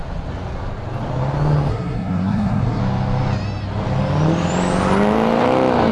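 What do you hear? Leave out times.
Diesel GMC Sierra pickup's Duramax V8 engine at full throttle pulling a weight-transfer sled.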